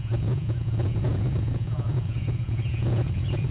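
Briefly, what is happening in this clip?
Loud, steady low rumble of wind buffeting an outdoor webcam's microphone.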